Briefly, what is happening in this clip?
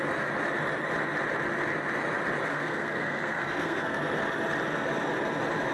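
Large gas torch burning with a steady, loud rushing hiss that holds unchanged throughout.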